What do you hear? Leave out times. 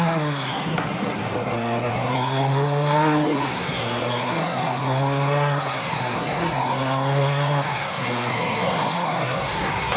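BMW 1M's N54 straight-six with a single-turbo conversion, revving and accelerating repeatedly, with a high turbo whistle climbing and dropping with the revs.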